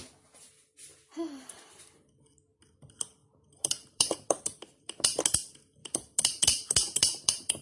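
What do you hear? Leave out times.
A long metal spoon stirring fast in a glass jar of iced coffee, clicking rapidly against the glass.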